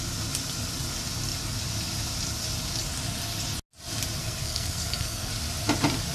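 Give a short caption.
Minced garlic sautéing in hot olive oil in a nonstick wok, a faint steady sizzle.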